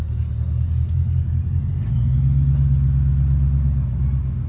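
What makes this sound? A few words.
truck engine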